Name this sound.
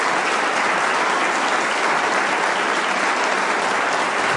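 applause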